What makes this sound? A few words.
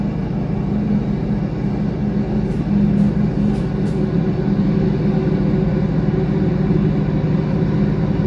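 espresso machine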